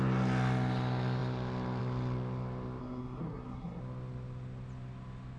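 A steady low engine hum with an uneven rumble beneath it. It starts abruptly and slowly fades.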